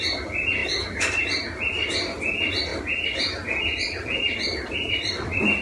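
A bird chirping repeatedly: short high calls, each dropping in a quick step, about two to three a second, stopping just before the end.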